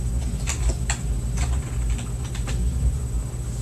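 Computer keyboard keys being typed, a handful of light, irregular clicks in the first three seconds, over a steady low hum.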